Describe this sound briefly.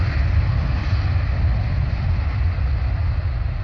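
Twin-engine jet airliner at takeoff power on its takeoff roll. The engine noise builds steadily.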